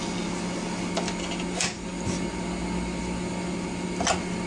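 A steady low hum with two sharp clicks, the first and louder one about two seconds in, the second near the end.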